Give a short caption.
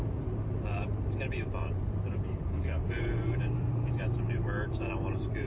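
Steady low drone of engine and road noise inside the cabin of a moving car, under a man talking.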